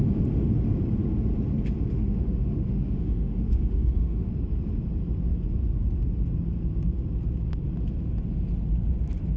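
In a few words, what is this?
airplane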